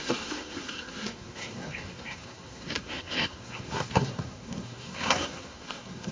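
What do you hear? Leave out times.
Scattered clicks, knocks and scrapes of rough stones being handled and set by hand, and of a hand rubbing over a plastered surface.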